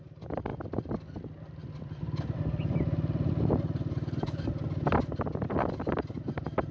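Motorcycle engine running as the bike is ridden along a bumpy dirt track, growing louder about one and a half seconds in, with sharp knocks and rattles from the bumps.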